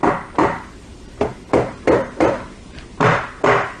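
Rubber mallet knocking on the clutch cover of a 2022 Honda Grom's engine, about eight sharp knocks at an uneven pace, to work the cover loose once its bolts are out.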